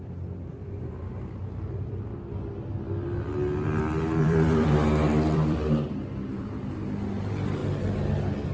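Dirt-track racing motorcycles running hard as riders lap the oval, swelling loudest as bikes pass close by, about three and a half to five and a half seconds in, then fading.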